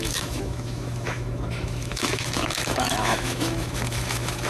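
Plastic snack bag crinkling and crackling as corn-nut snack pieces are shaken out of it, with a burst of crinkles about two seconds in.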